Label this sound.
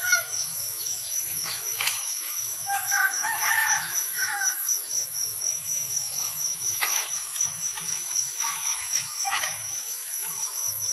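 rooster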